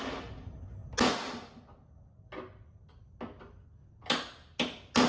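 Hammer striking a bolt used as a makeshift punch, trying to drive out a stuck pin on a mower deck: about seven sharp metal-on-metal blows at uneven spacing, each ringing briefly, some much harder than others.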